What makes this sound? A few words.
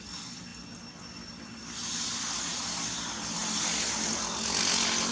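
engine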